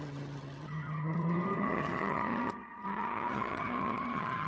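Tyres squealing as the Nissan FJ20 turbo-powered Holden TE Gemini slides through a corner, with the engine running underneath. The squeal starts about a second in, breaks off briefly near the middle, then holds on.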